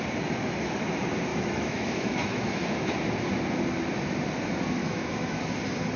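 A Berlin U-Bahn train running along the platform of an underground station: a steady rumble of wheels on rail, echoing off the station walls, with a couple of faint clicks.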